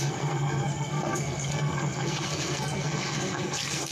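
Bok choy being handled at a sink: soft rustles and snaps as leaves are pulled off the stalks and dropped into a plastic colander, with a brief louder crinkle near the end. A steady low hum runs underneath.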